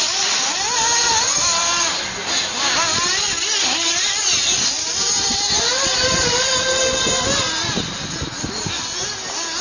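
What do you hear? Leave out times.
Motors of radio-controlled off-road racing buggies running hard, buzzing with a pitch that rises and falls as the throttle opens and closes, easing off briefly several times.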